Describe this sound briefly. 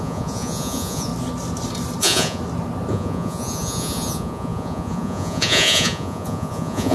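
Fillet knife working on a plastic cutting board.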